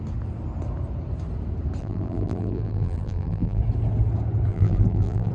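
Low, steady rumble of road traffic, a little stronger about four seconds in, with a few faint ticks.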